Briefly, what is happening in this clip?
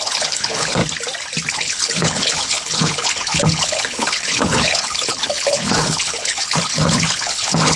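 Water splashing and trickling, with irregular sloshes and small knocks.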